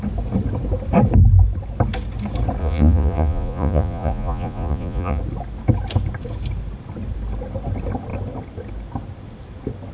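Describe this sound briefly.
A canoe being poled through a shallow, rocky riffle: running water around the hull, with scattered knocks and clunks from the wooden pole and the canoe.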